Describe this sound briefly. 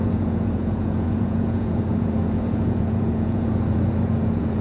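Steady low drone of a river cruise boat's engine, heard on board, holding an even pitch throughout.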